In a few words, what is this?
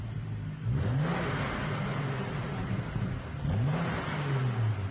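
car exhaust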